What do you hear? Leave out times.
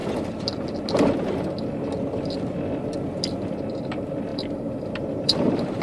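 Road noise of a moving car heard from inside: a steady drone of tyres and engine.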